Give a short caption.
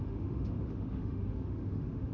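Steady cabin rumble of engine and airflow heard from a window seat over the wing of a Boeing 737 MAX 8 on final approach, its CFM LEAP-1B engine at approach power.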